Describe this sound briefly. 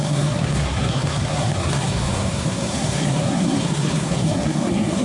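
Demolition-derby minivan engines running hard as the vans push against each other.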